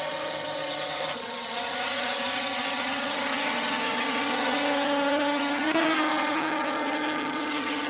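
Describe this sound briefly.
Drone propellers buzzing in a flyby, the pitch wavering up and down as the motors change speed.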